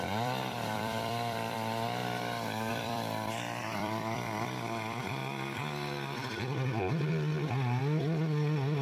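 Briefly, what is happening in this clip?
Chainsaw running hard as it cuts through a thick chestnut-wood beam.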